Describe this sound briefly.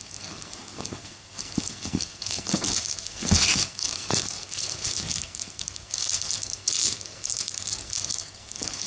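Irregular bursts of scratching and rustling on a fleece blanket, as a British shorthair cat bats at a feather wand toy.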